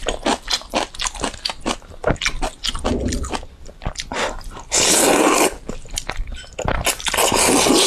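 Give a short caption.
A person eating noodles close to the microphone: steady wet chewing clicks.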